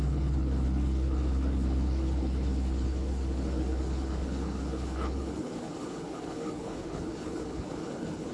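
A deep, steady hum starts suddenly just after the start and cuts off about five and a half seconds in, over constant background noise.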